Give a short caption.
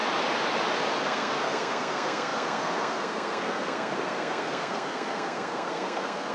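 Pacific surf breaking on rocky shore: a steady wash of sea noise that swells slightly now and then.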